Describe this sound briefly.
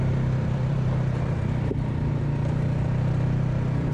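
ATV engine running at a steady cruising speed, a constant low drone with little change in pitch.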